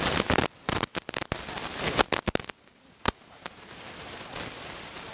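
Irregular sharp clicks and crackles over faint room tone, with abrupt drops to silence in between.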